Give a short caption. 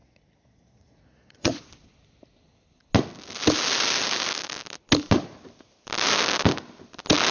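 Winda Neon Beef 5-inch canister shells firing one after another.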